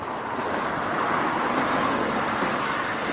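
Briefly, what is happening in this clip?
Freight train of tank cars rolling past: a steady rumble of steel wheels on rail, with wheels clicking over the rail joints.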